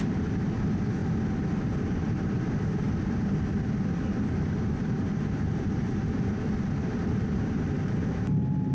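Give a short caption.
Steady cabin noise inside a Boeing 787-9 in flight: a loud, even rumble and hiss of airflow and its Rolls-Royce Trent 1000 engines, heard from a window seat.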